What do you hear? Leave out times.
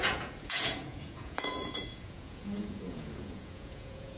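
Steel rebar being bent into stirrups by hand with a pipe lever on a bending jig: a series of irregular sharp metal clinks and clanks, some with brief ringing.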